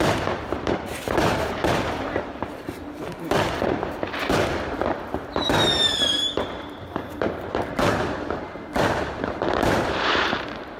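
Fireworks going off: a string of sharp bangs at irregular intervals, with a short falling whistle about five and a half seconds in and a longer crackling hiss around nine and a half seconds in.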